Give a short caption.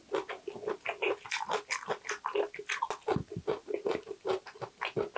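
Close-miked eating of thick, saucy jjajang ramen noodles.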